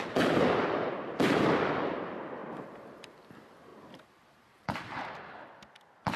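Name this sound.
fireworks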